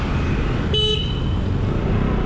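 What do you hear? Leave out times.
Motorcycle ridden along a highway, engine running steadily under road noise, with three short horn toots.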